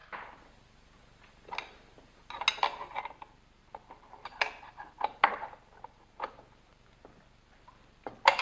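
Steel open-end wrench clinking and scraping on a lock nut and the metal pedal box as the clutch push-rod nut is tightened: scattered short metallic knocks, loudest in a cluster near the end.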